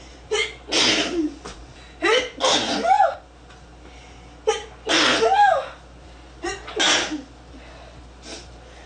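A woman sneezing loudly several times in a row, each sneeze a sharp burst with a short voiced tail, about a second or so apart.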